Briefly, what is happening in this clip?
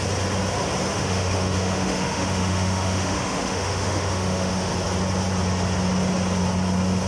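Kubota rice combine harvester running as it works through the paddy: the diesel engine and threshing machinery give a steady low drone that wavers slightly.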